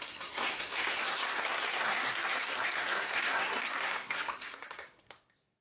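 Audience applauding: a dense patter of many hands clapping that starts at once, holds steady, then thins out and dies away about five seconds in.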